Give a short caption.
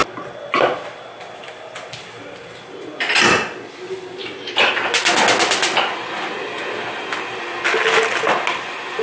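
Clicks, clinks and knocks of kitchen handling: a plastic tub of dried broth tablets opened and handled, the tablets dropped into a ceramic saucepan of water, and things set down on a wooden cutting board.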